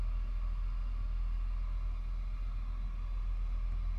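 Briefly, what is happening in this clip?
Motor yacht's engines running at slow speed, a steady low rumble.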